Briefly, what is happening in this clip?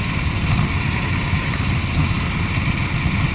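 1929 Harley-Davidson JDH two-cam V-twin engine running steadily at road speed while the motorcycle is ridden.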